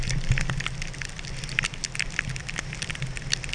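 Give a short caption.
A snowboard sliding through deep powder snow.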